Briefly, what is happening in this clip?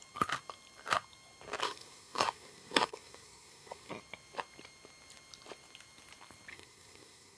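Close-up chewing of crisp vegetables.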